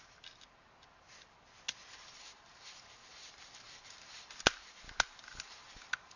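Small Phillips screwdriver driving the case screws into a plastic BBQ lighter: faint handling and scraping with a few sharp plastic clicks, the two loudest close together a little past the middle.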